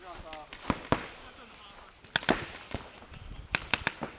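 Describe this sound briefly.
A handful of sharp single pops at irregular intervals: paintball markers firing across the field, with faint distant voices between them.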